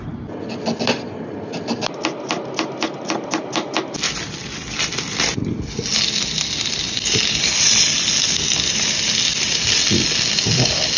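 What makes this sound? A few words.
chopping and frying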